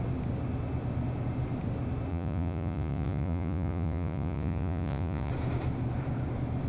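Steady low hum of a shop's room noise, with a few faint rustles about four and a half seconds in.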